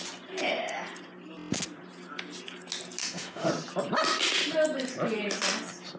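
Small dogs barking and yelping, with a cluster of rising yelps in the second half. A single sharp knock comes just before the two-second mark.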